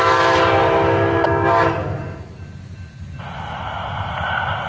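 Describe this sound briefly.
Railroad radio scanner giving static and garbled transmissions, broken by a few short gaps.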